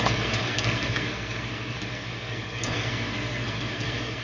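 Light clicks of a trading card and a rigid plastic toploader being handled, with two sharper clicks, one about three seconds in and one near the end.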